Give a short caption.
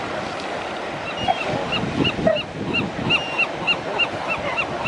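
Steady surf washing on the beach, with wind on the microphone.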